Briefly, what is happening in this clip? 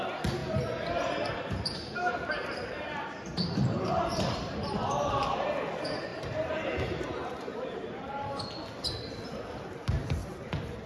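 Volleyballs being hit and bouncing on a hardwood gym floor: irregular sharp smacks that echo around a large gymnasium, amid players' voices and chatter.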